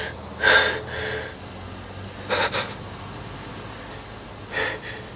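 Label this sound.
breathing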